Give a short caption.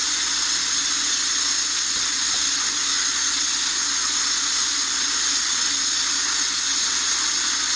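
Abrasive media blast nozzle running continuously: a loud, unbroken hiss of compressed air and grit striking the steel inside a Mk1 Ford Transit van body.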